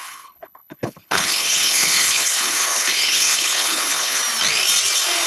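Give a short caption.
Electric circular saw running and cutting wood.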